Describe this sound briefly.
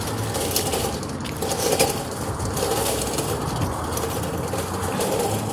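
Footsteps on asphalt and the rustle of a hand-held phone while walking, over steady outdoor background noise with a low hum that comes and goes.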